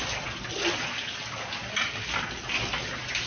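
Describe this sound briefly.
Water from a hose spraying over a wet dog's coat and splattering onto a woven cot and tiled floor, a steady rushing splash with scattered sharper splashes.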